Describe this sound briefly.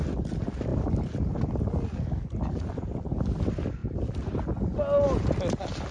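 Wind buffeting the microphone over the steps of traditional snowshoes through deep snow.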